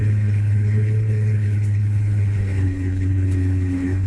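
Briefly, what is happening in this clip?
Sports motorcycle engine revving with its rear wheel spinning in soft dirt. The revs are held high.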